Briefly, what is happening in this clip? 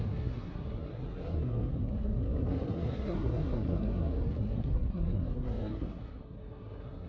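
Airflow buffeting the microphone of a hang glider's onboard camera in flight.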